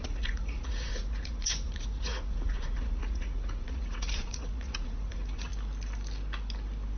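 Cooked shrimp being peeled by hand, the shells crackling and snapping in many small clicks, with one sharper snap about one and a half seconds in; a steady low hum runs underneath.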